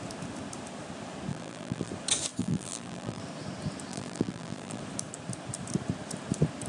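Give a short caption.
Computer keyboard keys clicking in scattered strokes as a terminal command is typed.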